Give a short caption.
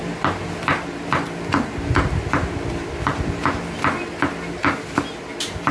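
Kitchen knife chopping a garlic clove on a wooden cutting board.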